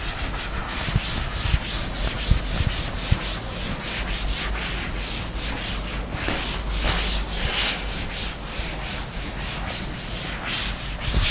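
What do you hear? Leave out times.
Blackboard duster wiping chalk off a chalkboard in repeated rubbing strokes.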